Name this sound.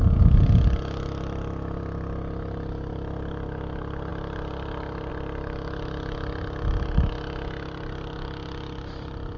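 model aircraft engine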